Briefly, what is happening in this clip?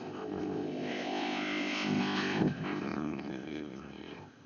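Motocross dirt bike engine revving hard as it rides past. The engine pitch rises and falls.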